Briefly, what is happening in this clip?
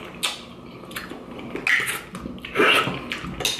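Cooked mussel shells clicking and clattering against each other and against a bowl as the mussels are picked apart by hand and with a fork.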